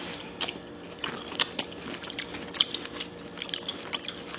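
Close-up mouth sounds of chewing shrimp coated in seafood boil sauce: irregular sharp smacks and clicks of lips and teeth, several times a second at uneven spacing.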